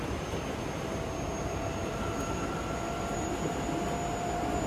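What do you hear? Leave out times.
Osaka Metro 24 series electric train running on Hitachi IGBT inverter drive, over a steady rumble of wheels on track. The traction-motor whine climbs slowly in pitch as the train gathers speed.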